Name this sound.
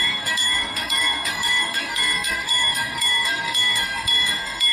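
crossing bell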